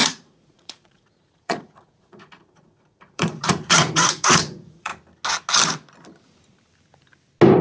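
Cordless driver backing out Phillips-head screws, in short bursts of rapid tapping strokes. Near the end comes one loud thunk with a brief ring.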